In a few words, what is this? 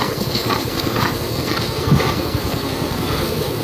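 horse hooves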